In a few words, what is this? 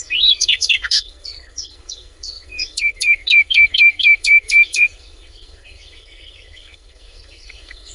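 songbird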